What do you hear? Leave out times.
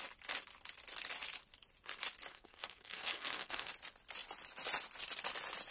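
Plastic wrapping of a Charm sanitary-pad pack crinkling as it is opened and handled.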